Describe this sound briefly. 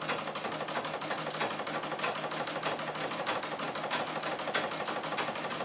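Black domestic sewing machine running steadily, stitching fabric with a fast, even clatter.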